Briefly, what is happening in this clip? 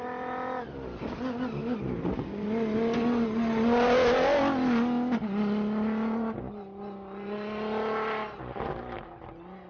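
Rally-raid cars running at full throttle and passing close by, with gear changes and lifts off the throttle.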